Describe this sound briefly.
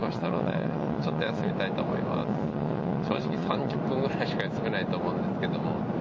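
Steady in-flight cabin noise of an Airbus A350-900 airliner: engine and airflow rumble filling the cabin, with a muffled voice over it for the first two-thirds.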